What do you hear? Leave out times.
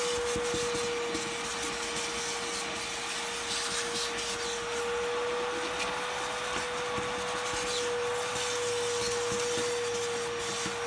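Shop vacuum running with a steady high whine as its hose nozzle is worked over the felt wheel-well liner, sucking loosened dirt out of the fibres.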